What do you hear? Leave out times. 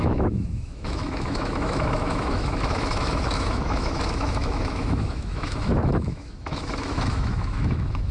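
Wind rushing over the microphone and the rumble and rattle of a mountain bike descending a dirt trail, steady and loud with a few brief lulls.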